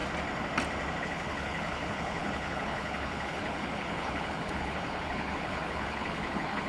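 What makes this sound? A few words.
hammer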